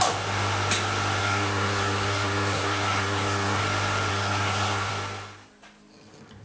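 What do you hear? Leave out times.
Schaublin 102 watchmaker's lathe running steadily while the outside diameter of a brass wheel blank is turned to size: a steady motor hum with a thin high whine over a hiss.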